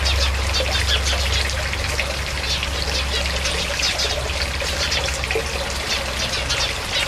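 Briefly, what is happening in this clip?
Steady trickling of water over a low, even rumble, with no call from the sparrowhawk.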